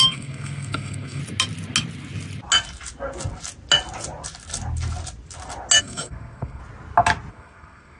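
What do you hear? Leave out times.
A metal spoon clinks and scrapes irregularly against a glass mixing bowl as it stirs a sticky mix of ground nuts and minced raisins.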